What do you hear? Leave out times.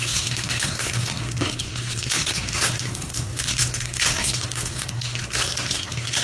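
Two LOL Surprise Lil Sisters balls being peeled open by hand: the plastic wrapping crinkles and tears in many small, irregular crackles.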